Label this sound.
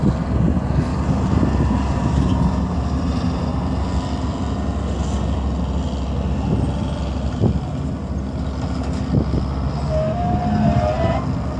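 front-end loader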